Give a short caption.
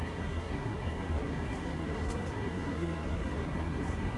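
Steady cabin drone of a jet airliner in flight, engine and airflow noise, with a faint steady whine over it.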